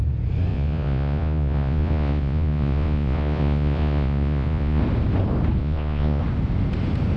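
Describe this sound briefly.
Heavy wind noise buffeting the microphone of a moving motorcycle, a dense steady rush with the engine's sound buried beneath it.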